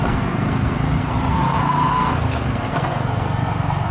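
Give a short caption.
Outdoor background noise.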